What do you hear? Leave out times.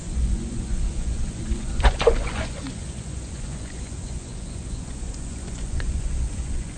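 Swamp ambience: a steady high insect buzz over a low rumble.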